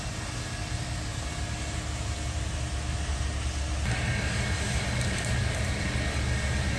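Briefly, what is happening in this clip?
Fire apparatus engine and pump running steadily: a deep, continuous rumble with a steady hum.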